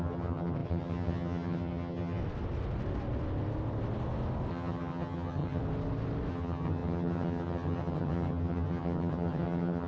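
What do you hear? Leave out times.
Twin-turbo V8 car at full throttle in a roll race, its engine note climbing steadily under heavy wind rush on a camera mounted outside the car.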